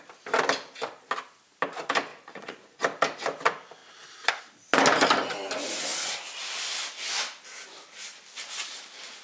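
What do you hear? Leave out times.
Irregular scraping, rubbing and sharp knocks of hand tools and loose parts being handled against a UTV's plastic body panels and frame.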